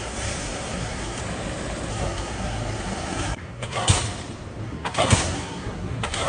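Heavy truck traffic on a rough dirt road: a steady engine rumble, then about four loud thuds a little over a second apart as a truck comes over the ruts.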